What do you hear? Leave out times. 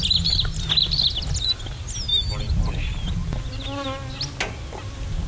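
African wild dog pups twittering and squeaking.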